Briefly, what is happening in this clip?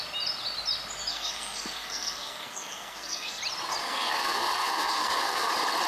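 Wild birds singing.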